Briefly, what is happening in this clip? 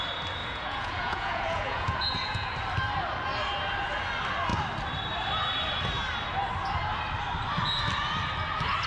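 Busy din of a volleyball tournament hall with many courts: overlapping voices, repeated ball hits and several short, distant referee whistles, all echoing in the large hall.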